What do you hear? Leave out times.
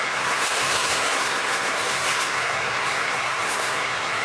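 Chickpeas and other ingredients dropped by hand into a stew in an enamelled cast-iron pot, giving several short soft plops and scrapes over a steady hiss.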